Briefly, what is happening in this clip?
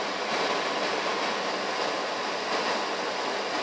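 Delta P2780 12-volt, 100 CFM fan in a homemade solder fume extractor running steadily: a kind of noisy rush of air with a thin, steady whine.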